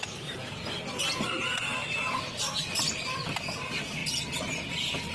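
Many small caged songbirds chirping and twittering together in quick, overlapping high calls, with a few short whistled notes, over a low steady hum.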